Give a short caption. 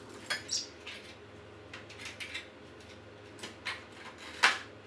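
Scattered light clicks, taps and clinks of eggshells and utensils against glass and metal mixing bowls as eggs are cracked and handled, over a faint low hum.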